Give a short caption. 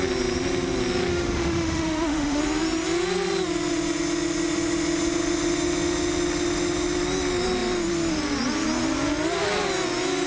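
Electric motors and propellers of a small FPV racing quadcopter whining steadily.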